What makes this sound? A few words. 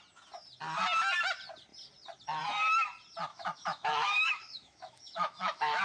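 goose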